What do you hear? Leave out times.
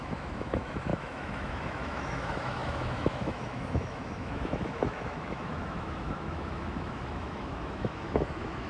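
Steady outdoor road-traffic rumble, with many short sharp knocks scattered through it.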